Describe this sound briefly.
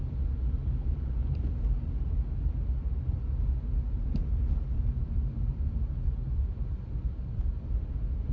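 A car driving along a city street: a steady low rumble of road and engine noise.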